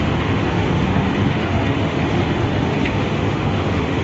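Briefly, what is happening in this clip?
A river in flood, its fast water rushing steadily, with a single brief click late on.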